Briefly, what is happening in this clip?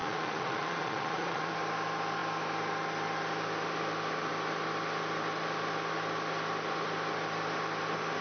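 Mercedes-Benz OM603 straight-six turbodiesel with a Holset turbocharger running steadily under way, over an even rush of water and wind.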